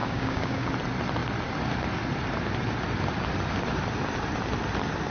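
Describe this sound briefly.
Steady rush of rain and splashing floodwater, under the low hum of car and truck engines wading slowly through deep water on the flooded road.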